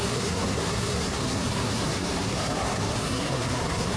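Steady rumbling wind buffeting the microphone, over the rush of flowing river water.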